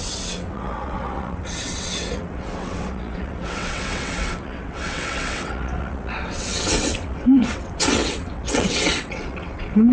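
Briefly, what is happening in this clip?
Jjamppong noodles being slurped.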